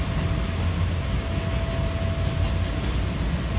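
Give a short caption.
R160 subway train running at speed on elevated track, heard from inside the front car: a steady rumble of wheels on rail, with a steady whine that comes and goes.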